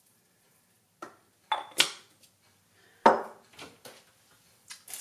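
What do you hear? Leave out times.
Kitchen handling clatter.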